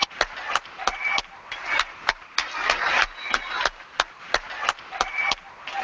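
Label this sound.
applause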